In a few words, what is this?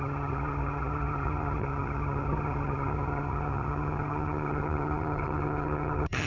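aircraft engine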